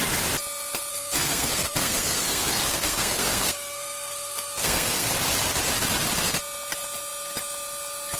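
Cutoff-wheel grinder cutting the sheet-steel windage tray of an LS engine, heard faintly as a steady hiss. Twice it drops back to a thin steady whine between cuts.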